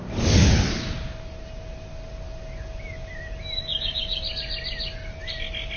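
A whoosh sweeping down about half a second in, then birds chirping and trilling over a faint steady hum.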